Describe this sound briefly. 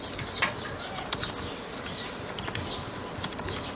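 Outdoor nature ambience: small birds chirping over a steady rushing noise, with scattered sharp clicks.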